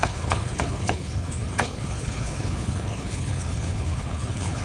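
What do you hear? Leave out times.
Cleaver chopping meat.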